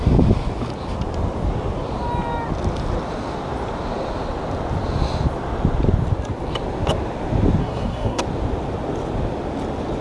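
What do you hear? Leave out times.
Steady rush of wind and sea, with low gusts on the microphone and scattered sharp clicks and taps as bait fish are cut with a serrated knife on a wooden pier railing.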